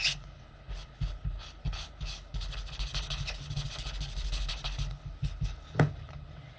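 Copic marker nib rubbing and squeaking across paper in repeated short strokes, packed into a quick run in the middle as the yellow is laid in. Near the end a single sharp click, the marker's cap snapping on.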